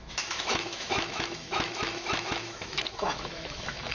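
Airsoft gunfire in a plywood-walled arena: about ten sharp cracks in an irregular string over two and a half seconds, with a faint hum beneath, stopping about three seconds in.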